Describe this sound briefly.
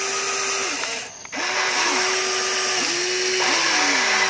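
Electric motors of a Huina RC excavator whining as the boom, arm and bucket dig and lift mud.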